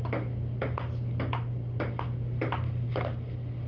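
Table tennis rally: the ball clicks off the paddles and bounces on the table in quick taps, about ten in three seconds, some in close pairs. Under it runs a steady low hum.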